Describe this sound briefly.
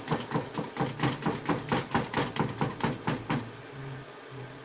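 Kitchen knife slicing garlic cloves on a plastic cutting board.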